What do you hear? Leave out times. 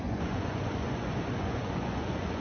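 Steady, even rush of water pouring over the rocks of the Falls of Dochart, a river waterfall and rapids.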